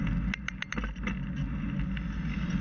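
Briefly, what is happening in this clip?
Bicycle rolling along a paved trail: a steady low rumble of wind on the microphone and tyres on the pavement.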